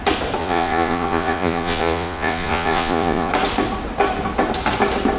Guimarães, square at Rua Paio Galvão - seat drumming
a few guys drumming on a metal boxes/seats/benches, located randomly on the yard of an art school or gallery.